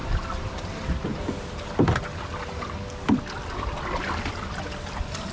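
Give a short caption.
Canoe paddles dipping and pulling through the water, with water sloshing along the hull and wind on the microphone. A few sharp knocks stand out.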